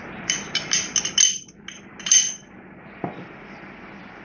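A small glass bowl clinking as garlic-ginger paste is knocked and scraped out of it onto chicken in a metal pot: a run of sharp, ringing clinks, then a single dull knock.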